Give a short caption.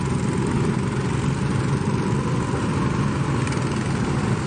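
Small go-kart engines running steadily, with karts starting off around the track.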